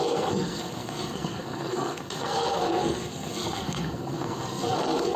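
Metal slotted spoon stirring and scraping thick semolina halwa in an aluminium kadai as it cooks down, with a couple of light ticks of the spoon against the pan.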